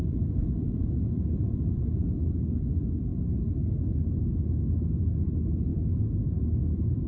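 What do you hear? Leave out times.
Boeing 737 airliner's jet engines at takeoff thrust, heard from inside the cabin as a loud, steady low rumble during the climb-out.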